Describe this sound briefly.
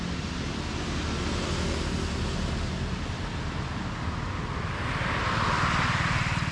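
City street traffic, mostly motorbikes running past.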